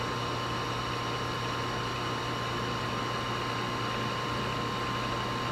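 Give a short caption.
Milling machine running steadily, its spindle driving a 0.050-inch drill bit down through a plastic Roomba side-brush hub: a constant hum with a steady high whine.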